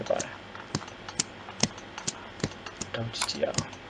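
Computer mouse button clicking: a series of single sharp clicks at uneven intervals, roughly two a second.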